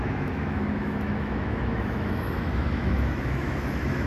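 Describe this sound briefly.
Steady city street traffic: cars and other motor vehicles driving past on the road, an even rush of tyres with engine hum rising and falling as they pass.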